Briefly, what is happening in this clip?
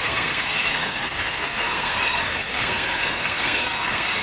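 Freight cars, mostly tank cars, rolling past on a curved track, their wheel flanges squealing steadily in several high pitches at once over the noise of the rolling wheels.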